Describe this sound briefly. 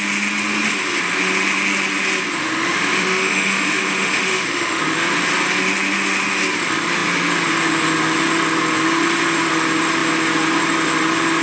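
Countertop blender with a glass jug switching on and running at speed, pureeing whole peeled garlic cloves with liquid. The motor pitch wavers as the cloves are chopped.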